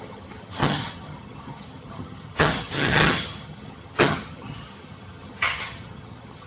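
A few short knocks and clatters of hand tools and plastic fender-liner fasteners being worked at a car's front wheel well, with one longer scrape a little past two and a half seconds in.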